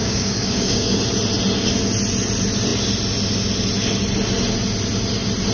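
Steady hiss of running machinery with a low hum underneath, the background noise of an equipment room.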